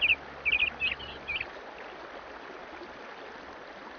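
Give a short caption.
A bird singing short, repeated phrases of quick chirps.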